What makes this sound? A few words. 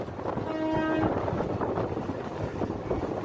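train horn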